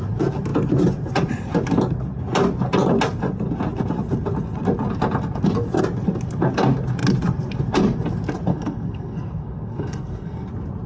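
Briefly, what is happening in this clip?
Irregular plastic clicks and knocks as an electrical connector is plugged back in and parts are handled and pushed into place under the cowl.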